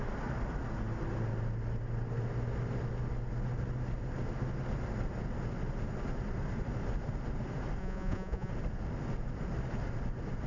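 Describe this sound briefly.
2014 Ford Fiesta ST's turbocharged 1.6-litre four-cylinder engine heard from inside the cabin at track speed. Its drone climbs in pitch through several pulls, with short breaks between them.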